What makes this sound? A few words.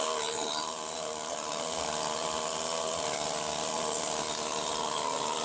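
wire brush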